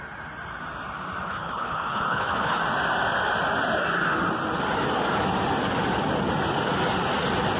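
Amtrak passenger train led by an ACS-64 electric locomotive passing through a station at speed. A rushing sound swells as the locomotive nears and peaks as it goes by about three seconds in, then holds as a steady loud rush of wheels and air while the cars stream past.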